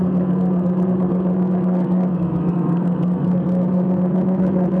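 DJI Phantom quadcopter's motors and propellers humming at a steady pitch with a rough whirring underneath, heard from the camera mounted on the drone.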